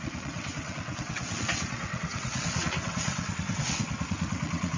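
A small engine running steadily with a fast, even low thumping, along with water sloshing and splashing from wading in shallow muddy water.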